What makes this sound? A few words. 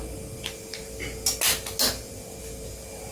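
handling clicks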